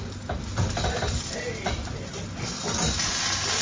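A metal spatula and chopsticks click and scrape against a wire grill rack while a whole fish is being turned, with a sharper knock about three seconds in. Just before that knock, the sizzle of the grilling fish grows louder and then runs on as a steady hiss.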